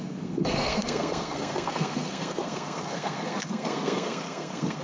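Steady water noise around a fishing boat on a lake, starting abruptly just over half a second in, with two sharp clicks, about a second in and again past the middle.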